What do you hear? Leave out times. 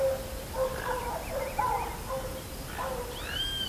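Hunting dog whining in a run of high, wavering whines.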